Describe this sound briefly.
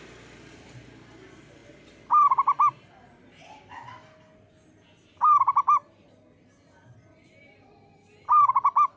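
Zebra doves cooing.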